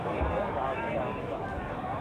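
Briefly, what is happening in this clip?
Voices of people talking and calling across a stadium pitch.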